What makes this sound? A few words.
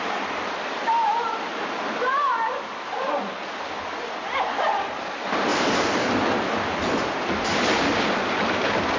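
rushing water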